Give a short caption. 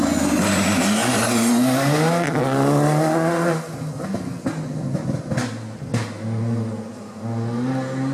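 Rally car engine revving hard and changing gear as the car passes at speed, its pitch climbing and dropping in steps with each shift, over tyre noise on a wet road. A few separate passes follow one another.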